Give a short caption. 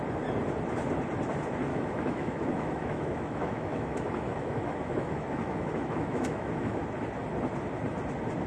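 Steady running noise of an X73500 diesel railcar under way, heard from inside the passenger cabin: wheels rolling on the rails, with a few light clicks from the track.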